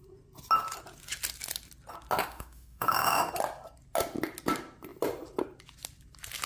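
Foil Pokémon booster packs crinkling and crackling as they are pulled out of a metal Poké Ball tin, with sharp clicks and knocks from handling the tin. The sharpest knock comes about half a second in, and the longest crackle comes a little past the middle.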